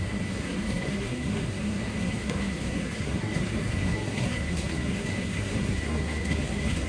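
A steady low hum and rumble from a running machine, with a faint, thin high tone held throughout.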